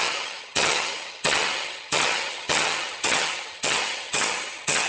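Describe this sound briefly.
KJ Works Colt Hi-Capa gas blowback airsoft pistol firing about forty shots in quick succession, each a sharp crack with a short ringing tail. The pace picks up as it goes and ends in a rapid string of shots before the magazine runs dry.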